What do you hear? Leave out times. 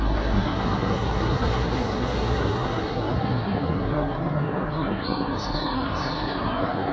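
Steady traffic noise from a street.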